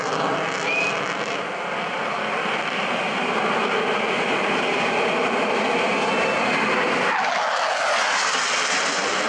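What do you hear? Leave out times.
Boeing F/A-18 Hornet jets with twin turbofan engines flying past, their jet noise loud throughout with a sweeping, phasing whoosh.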